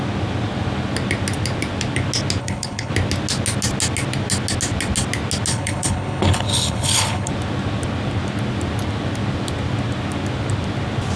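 Hard plastic model-kit parts being snipped and handled: a fast run of sharp clicks, about four a second and getting louder. Then comes a single louder knock and a short rustle.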